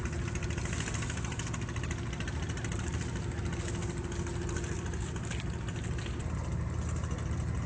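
Boat engine idling steadily: a low, even hum.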